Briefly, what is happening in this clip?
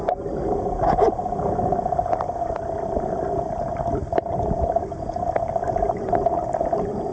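Muffled underwater sound picked up by a submerged camera on a swimmer: a steady water hum with pulsing swells.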